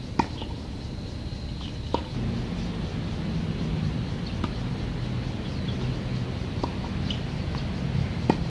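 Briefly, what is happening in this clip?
Tennis ball struck back and forth with rackets in a rally.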